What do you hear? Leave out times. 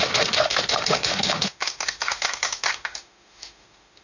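Eggs being beaten fast in a glass bowl.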